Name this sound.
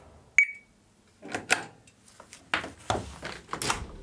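microwave oven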